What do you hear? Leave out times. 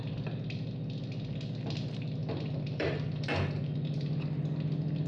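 Metal spoon stirring rice flour and hot water into dough in a glass bowl.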